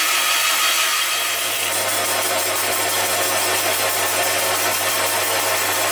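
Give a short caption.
Band saw running and ripping the cuts for an open mortise in a timber rail: a steady rasp of the blade through the wood over a low motor hum, with a higher whine that comes and goes a few times.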